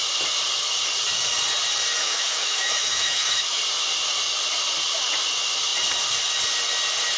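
Sawmill band saw running steadily and ripping wooden boards, a continuous high-pitched hiss.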